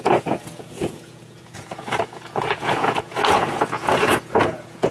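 Cardboard action-figure box with a clear plastic window being handled: scattered taps, scrapes and plastic crinkles, the loudest about three and a half seconds in.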